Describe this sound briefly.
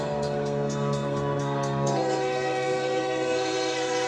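Freight locomotive's multi-chime air horn sounding the grade-crossing signal.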